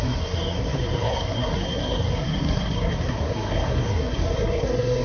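Airport people-mover train running at speed through a tunnel, heard from inside the car: a steady rumble with a faint whine whose pitch slides slightly lower near the end.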